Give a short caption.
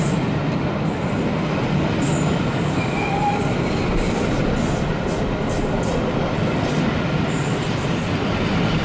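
GWR Castle class steam locomotive 7029 Clun Castle running past on the rails.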